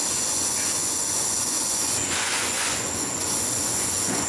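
Powered silicone caulking gun running steadily while it dispenses a bead of silicone, a continuous high hiss with a brief louder surge a little past two seconds in.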